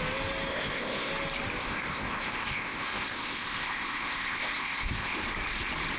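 Little River rushing over rocks in a shallow rapid, heard close to the water surface as a steady rush, with a few sharper splashes.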